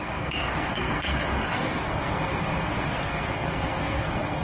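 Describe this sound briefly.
Kitchen knife cutting limes on a china plate.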